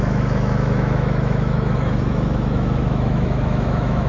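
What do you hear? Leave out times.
Bolens 1250 garden tractor's engine running steadily at working speed while the tractor drives and works its front loader.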